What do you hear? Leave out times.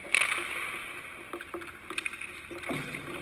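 Hockey skate blades scraping and carving on rink ice, broken by several sharp cracks of stick striking puck and pucks hitting the boards.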